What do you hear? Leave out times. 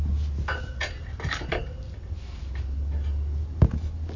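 Several light clinks and knocks of hard objects.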